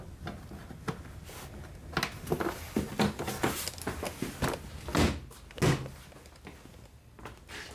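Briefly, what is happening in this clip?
Hard plastic of a Honda PCX 125 scooter's under-seat storage box being handled by hand: a run of light knocks and rattles.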